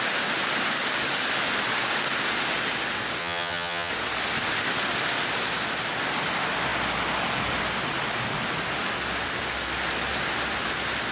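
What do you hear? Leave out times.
Heavy rain falling in a steady hiss that swells and eases in waves with the gusts of a passing storm.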